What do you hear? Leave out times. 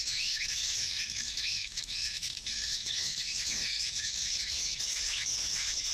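Swiftlets twittering: a dense, continuous mass of high-pitched chirps, many calls overlapping without a break.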